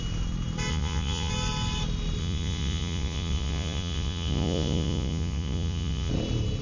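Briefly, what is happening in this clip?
Motorcycle engine and wind rumble heard from the riding bike, with horns sounding over it.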